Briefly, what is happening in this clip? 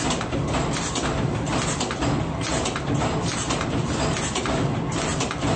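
Power press running a progressive tool that stamps oval eyelets out of stainless steel strip: a continuous run of rapid, evenly spaced metallic punch strokes over the steady drone of the press drive.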